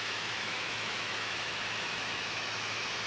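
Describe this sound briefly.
Cabin noise of a light aircraft on final approach: a steady engine drone with a rush of airflow.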